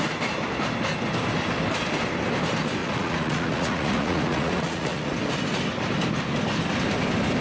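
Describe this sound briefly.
Freight train wagons rolling past, the wheels clacking steadily over the rail joints.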